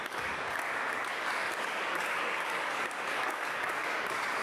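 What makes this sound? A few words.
applause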